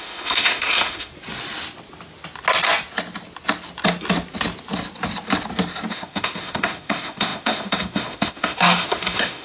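Handling noise of a wooden drafting table being assembled: a slotted wooden angle bar is worked over its bolts, with wood and metal parts scraping, clicking and knocking. Two louder knocks stand out, about two and a half seconds in and near the end.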